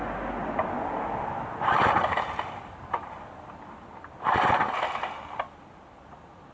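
Two pulls on the recoil starter cord of a Briggs & Stratton 375 Sprint four-stroke mower engine, about two and a half seconds apart, each a short rasp as the engine is cranked. The engine does not fire.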